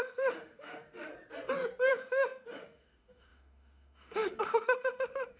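High-pitched, hard laughter in rapid 'ha-ha-ha' pulses, about five a second: one long bout of about three seconds, then a second shorter bout just before the end.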